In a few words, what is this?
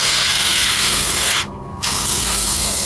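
paint spray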